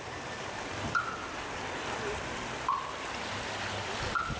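A steady rushing noise with a short, sharp chirp about every second and a half.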